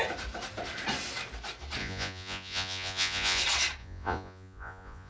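Raw potatoes being sliced paper-thin: a quick, even run of rasping slicing strokes, about four or five a second, that stops about three and a half seconds in.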